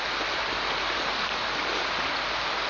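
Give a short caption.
Steady rushing outdoor noise like running water.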